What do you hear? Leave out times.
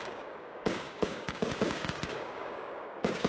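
Fireworks going off in rapid succession: a continuous run of launch pops and bursting shells from an automatic fireworks show.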